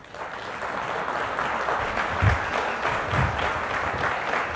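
Audience applauding, swelling up within the first half second and then holding steady.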